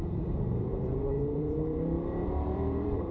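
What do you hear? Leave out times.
Audi R8 V10 Plus's V10 engine heard from inside the cabin, running at low revs while rolling down the pit lane.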